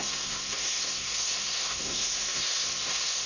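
Chilli paste and sliced green chilli sizzling in hot oil in a ceramic-coated pan, a steady hiss, with a few scrapes and taps of a spoon stirring it, mostly near the start.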